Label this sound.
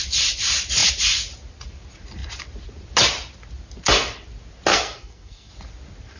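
waxing strip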